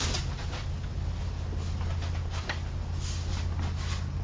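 Light scuffing and rustling of large styrofoam raft boards being lifted and carried, over a steady low hum.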